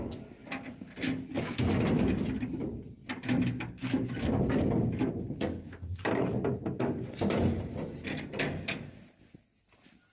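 Handling noise: a run of knocks, clatters and scrapes that stops about eight and a half seconds in.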